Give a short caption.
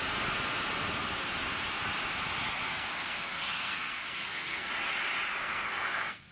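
A steam locomotive venting steam in a loud, steady hiss.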